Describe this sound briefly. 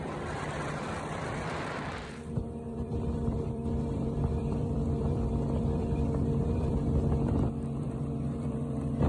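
85 hp Yamaha outboard motor on a small speed boat, running steadily at high speed.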